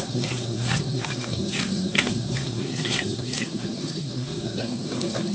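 Silicone spatula stirring yogurt-marinated chicken pieces in a glass bowl: wet squelching strokes about two a second, with one sharper click near the end, over a low steady hum.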